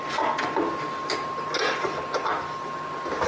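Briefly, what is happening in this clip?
Scattered light clicks and taps of sheet-aluminium aileron nose skin and small C-clamps being handled as the skin is pushed back and clamped down over the nose ribs.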